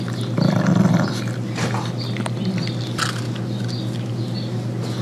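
A pug gnawing a raw carrot: scattered small crunching clicks, with a short louder grunt about half a second in.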